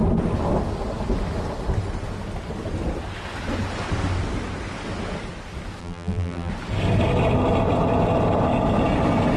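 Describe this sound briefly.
Thunderstorm ambience of rain with rolling thunder rumbles.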